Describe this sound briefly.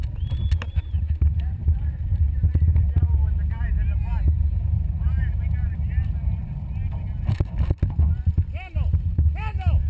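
Garden pulling tractor driving at low speed, its engine and wind on the onboard microphone making a loud low rumble.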